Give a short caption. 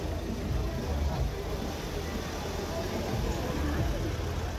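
Street ambience of a crowd of people talking over one another while road traffic passes, with a steady low rumble underneath.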